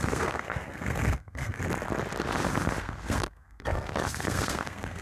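Brush strokes scratching across a microphone's foam cover, close up: a dense run of crackling scratches with two brief pauses, the second just before three and a half seconds in.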